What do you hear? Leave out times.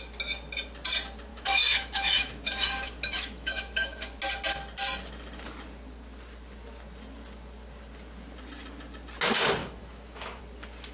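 Metal kitchenware clinking and scraping as pan gravy is poured and worked through a metal strainer.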